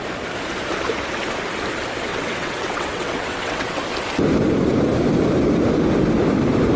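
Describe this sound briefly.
Rhenass River rushing over rocks in fast rapids, a steady roar of water.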